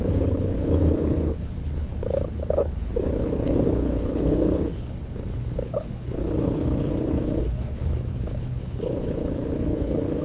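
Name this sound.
cat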